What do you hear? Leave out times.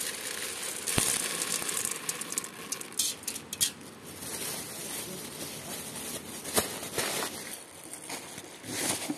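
Irregular rustling and crinkling handling noise.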